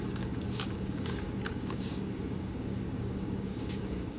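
A steady low mechanical hum, like a motor running, that cuts off near the end, with a few light clicks of handling over it.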